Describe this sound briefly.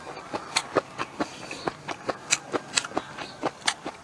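Close-miked chewing and biting of crisp stir-fried bamboo shoots: a steady run of small crunching clicks.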